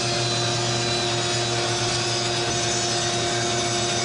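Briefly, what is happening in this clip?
A 60-volt cordless grinder cutting through a lath-and-plaster wall, with a shop vacuum drawing the dust off through a hose on the grinder.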